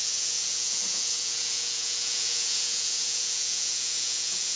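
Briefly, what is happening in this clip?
Steady, loud hiss of steam venting from a two-group La Cimbali espresso machine that has been opened up to steam during warm-up, heating the machine before use.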